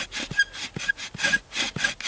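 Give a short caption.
Bow drill in use: the cedar spindle spun back and forth by quick, even bow strokes, grinding in the fireboard notch with a rhythmic rasp and a short squeak on many strokes, making dust.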